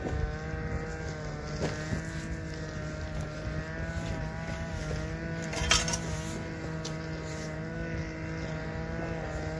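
A steady engine drone whose pitch wavers slightly throughout, with a single sharp knock about six seconds in.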